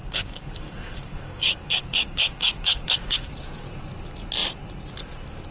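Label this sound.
sanding file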